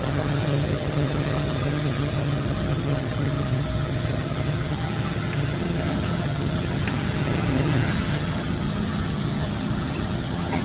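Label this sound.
vehicle engine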